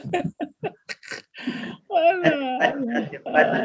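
A man laughing: a quick run of short bursts, then longer laughter with a wavering pitch.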